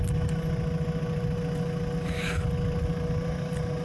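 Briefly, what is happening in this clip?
JCB 3DX backhoe loader's diesel engine running steadily while the machine works its front loader bucket through soil, with a steady humming tone over the engine.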